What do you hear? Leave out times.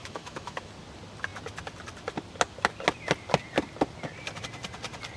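A few sharp knocks as the back of a hatchet drives nails through a salmon fillet into a cedar plank, with birds chirping now and then.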